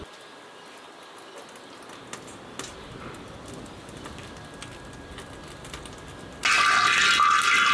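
Hot cooking oil in a wide iron pan over a wood fire, quiet at first with a few faint clicks, then about two-thirds of the way through a sudden loud, steady sizzle as chopped vegetables go into the oil and start frying.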